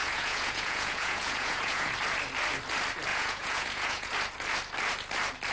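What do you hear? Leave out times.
Large audience applauding.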